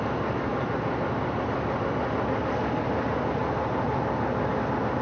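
Steady rumble of heavy diesel mining machinery, with a faint steady hum.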